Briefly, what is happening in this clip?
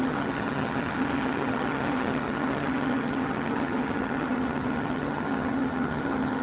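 A steady machine hum with one constant low tone, unchanging throughout.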